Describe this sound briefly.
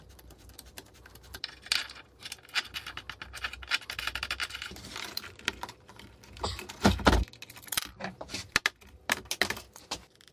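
Scattered metallic clicks, ticks and rattles of hand work on machine screws with an Allen key and tools on a metal-strewn bench.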